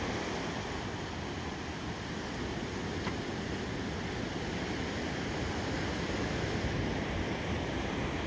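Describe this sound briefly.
Sea surf breaking and washing up a beach, with wind: a steady wash of noise with no single sounds standing out.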